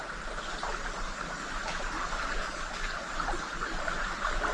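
Creek water trickling and flowing, a steady even rush with a few faint ticks.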